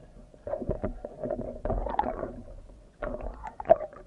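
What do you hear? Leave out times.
Muffled underwater sound through a speargun-mounted camera's waterproof housing: water movement and bubbling in irregular bursts over a steady hum.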